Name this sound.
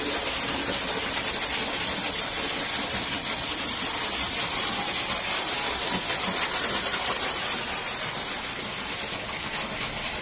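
water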